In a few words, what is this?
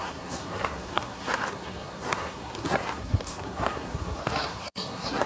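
footsteps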